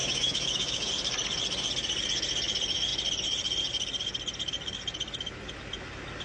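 Car engine running with a loud, steady high-pitched squeal from a slipping accessory drive belt at the alternator pulley. The squeal dies away about five and a half seconds in as a deodorant stick is rubbed on the belt, leaving the plain engine running.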